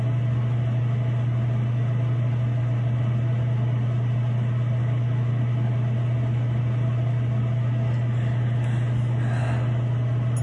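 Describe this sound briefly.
A steady low hum that does not change.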